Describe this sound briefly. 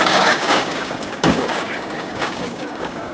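Old roofing being pried and torn up from a flat roof deck: steady scraping and ripping as the layer is lifted and rolled back.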